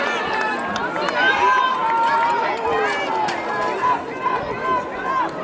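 Spectators shouting and cheering runners on, several high-pitched voices yelling over one another without pause.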